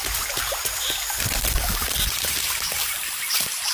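White-necked rockfowl hopping and working wet mud into its nest: quiet soft taps and wet squelchy clicks, with a few louder low thuds in the middle.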